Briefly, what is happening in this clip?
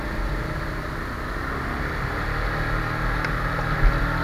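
Benelli TNT 15 motorcycle's small single-cylinder engine running as it rides along a wet street, under a steady hiss of tyres on wet pavement and wind.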